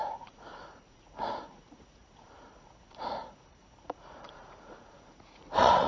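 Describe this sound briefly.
A person breathing hard.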